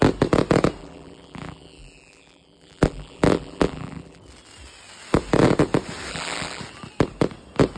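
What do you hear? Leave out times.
Fireworks going off.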